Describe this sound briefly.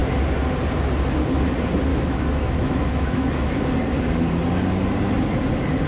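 Freight train of autorack cars rolling across a steel railway bridge overhead: a steady, loud rumble and rattle of wheels and cars on the bridge.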